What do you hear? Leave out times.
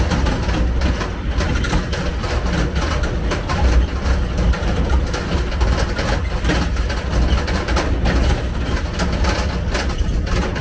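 Tractor engine running steadily while towing a trailer over a gravel track, with the trailer's metal frame rattling and clattering.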